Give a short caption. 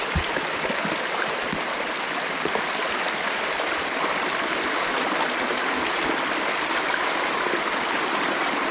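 Creek water running steadily, a continuous rushing flow, with a few brief sharp clicks scattered through it.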